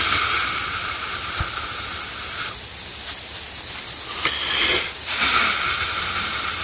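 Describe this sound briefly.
Breath blown in short hissing puffs into a bundle of dry pine needles holding glowing char cloth, coaxing the ember to flame.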